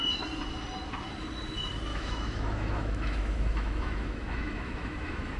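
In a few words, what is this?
train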